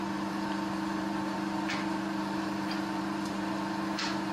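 Machined metal vise jaws set down on a milling machine's table: a few light metal clinks, spaced about a second or two apart, over a steady low hum.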